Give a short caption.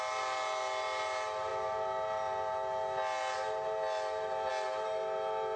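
Horn of an Amtrak P42DC diesel locomotive leading a passing passenger train, a multi-note chord.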